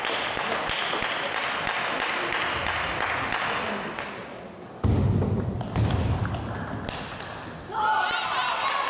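Table tennis balls clicking off paddles and tables in a busy hall, a quick run of sharp ticks over a background of voices. A loud low thump comes about five seconds in, and a voice calls out near the end.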